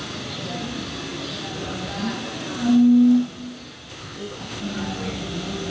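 Indistinct voices over a steady machinery-like noise in a working space. About two and a half seconds in, a single loud, steady tone cuts in for about half a second.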